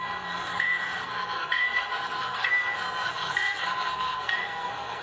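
A model diesel locomotive's sound system ringing its bell, a short ding about once a second, over the steady running noise of the model train on the track.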